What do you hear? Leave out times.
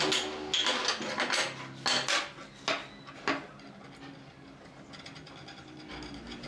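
Router motor whining steadily.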